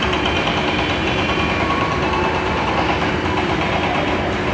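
Diesel locomotive engine running steadily at idle, a constant rumble with a faint hum.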